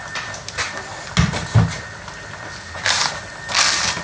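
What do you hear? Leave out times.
Plastic carrier bag crinkling as dog biscuits are crushed inside it.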